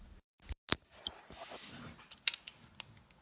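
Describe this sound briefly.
Handling noise of a phone as it is switched to its other camera.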